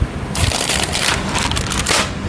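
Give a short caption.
Plastic snack packets crinkling and rustling in short irregular bursts as they are handled and put into a wire shopping cart, over a low steady hum.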